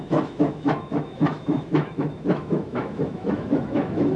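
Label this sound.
steam train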